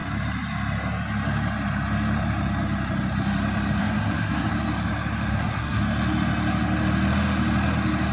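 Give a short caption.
Sonalika DI 50 Rx tractor's diesel engine running steadily under load as it pulls a rotary tiller through the soil.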